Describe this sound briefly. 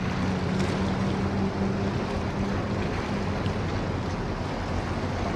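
Steady wash of water and wind with the low, even drone of a ship's engines underneath.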